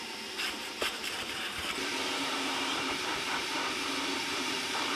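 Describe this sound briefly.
A vacuum cleaner running steadily during interior cleaning.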